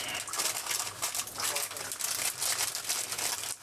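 Parchment paper crinkling and crackling irregularly as it is folded and pressed by hand into a packet around roasted peanuts.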